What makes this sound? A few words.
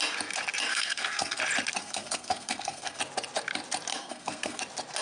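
spoon stirring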